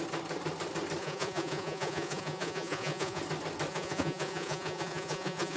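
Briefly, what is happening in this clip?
CNY computerised embroidery machine stitching out a design: the needle bar runs at a rapid, steady clatter while the embroidery arm moves the hoop.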